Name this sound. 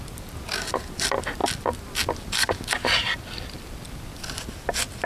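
knife cutting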